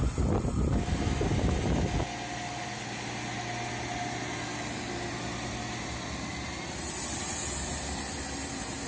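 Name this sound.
train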